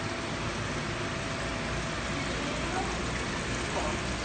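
Steady background hum and hiss of a store's fish-tank aisle, with faint distant voices now and then.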